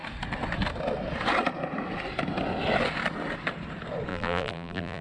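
Skateboard wheels rolling and grinding across a concrete bowl, with repeated sharp clacks of the boards hitting the concrete.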